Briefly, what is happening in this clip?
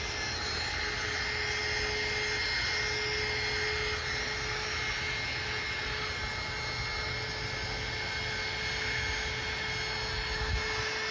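A small electric motor running steadily with a faint whine.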